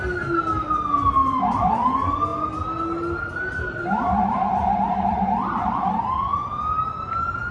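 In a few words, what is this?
siren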